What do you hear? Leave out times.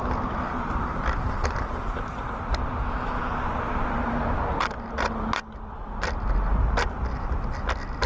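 Road traffic passing on a street, a steady tyre rush that swells and fades, with irregular sharp clicks and rattles scattered throughout.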